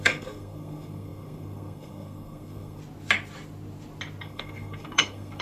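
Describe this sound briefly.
A kitchen knife slicing through a banana and knocking on a plastic cutting board: a few sharp, irregularly spaced taps with some fainter ticks, over a steady low hum.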